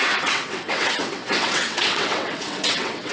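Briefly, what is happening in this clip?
Brown paper wrapping and packing tape being torn and crinkled off a cardboard parcel. An irregular rustling runs throughout.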